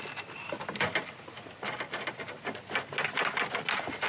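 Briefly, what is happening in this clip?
Thin aluminium elevator skin of a Van's RV-7 crackling and clicking as it is pressed by hand over a wooden bending jig to bend the trailing edge. The clicks come in several quick bursts.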